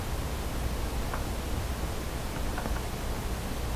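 Steady microphone hiss with a low hum underneath, and a couple of faint ticks.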